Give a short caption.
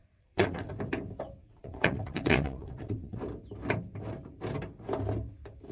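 Metal knocking and clunking on a feeder wagon's auger and bearing housing as hands and tools work on the bearing.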